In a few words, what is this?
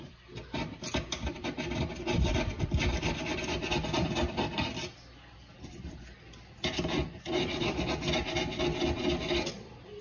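caulk scraping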